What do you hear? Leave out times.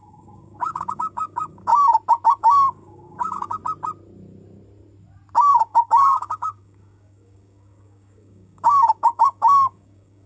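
Silver colour-morph zebra dove (perkutut) cooing.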